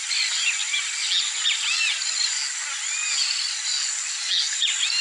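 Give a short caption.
Swamp ambience.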